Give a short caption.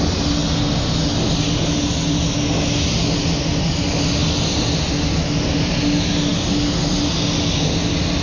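Steady rumble and hum of a paint booth's ventilation. An Iwata WS400 spray gun spraying clear coat gives two short hisses of air.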